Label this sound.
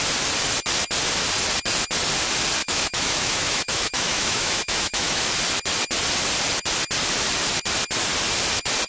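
static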